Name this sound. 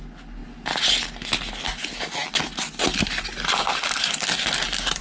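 plastic bag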